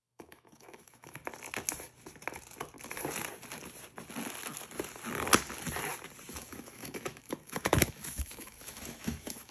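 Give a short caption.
Plastic packaging bag crinkling and rustling as a parcel holding sandals is unpacked by hand, with a few sharp knocks from handling.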